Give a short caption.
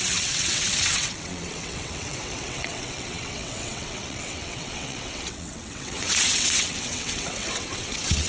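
Splash pad ground jets spraying water in spurts.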